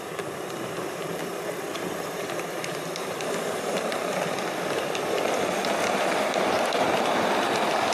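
Model train running on its track: the rumble of the wheels and motor, with scattered light clicks as the wheels pass over rail joints, growing steadily louder as it comes closer.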